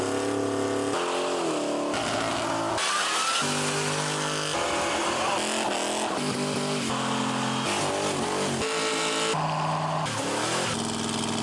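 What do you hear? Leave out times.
V8 muscle car engines revving hard and tyres squealing in burnouts.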